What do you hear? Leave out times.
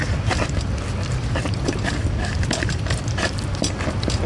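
Hands rubbing salt into raw pork ribs on a wooden cutting board: a run of short, irregular wet squishes and slaps of the meat.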